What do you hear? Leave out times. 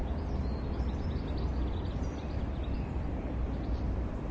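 City park ambience: a steady low rumble of distant traffic, with small birds chirping on and off over it.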